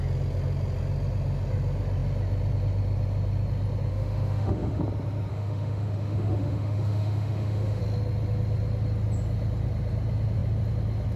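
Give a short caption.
Volvo NH 380 truck's diesel engine running at road speed, a steady low drone with road noise.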